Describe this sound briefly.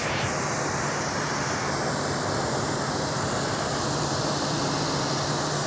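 Pressure washer spraying water into an open car engine bay to rinse off foam: a steady hiss of spray with a steady low hum underneath.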